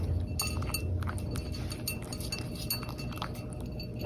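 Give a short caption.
A cat eating from a ceramic bowl: irregular light, ringing clinks as its collar knocks against the bowl, with soft chewing.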